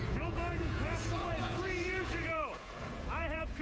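A man shouting in a strained, high-pitched voice, the pitch sweeping up and down, over a steady low rumble.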